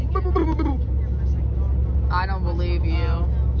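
Steady low drone of a moving charter bus's engine and road noise inside the passenger cabin, with a voice breaking in twice.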